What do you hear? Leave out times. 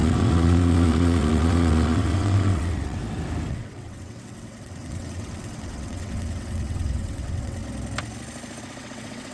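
Mariner 9.9 hp four-stroke outboard motor idling in a test tank.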